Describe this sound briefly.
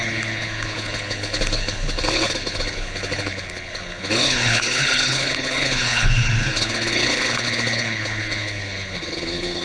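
ATV engine running under riding load, its revs rising and falling repeatedly with the throttle.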